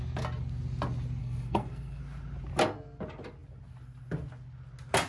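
Clicks and knocks from an RV's entry screen door being opened and footsteps up the entry steps. A steady low hum drops away about halfway through, and the sharpest knock comes near the end.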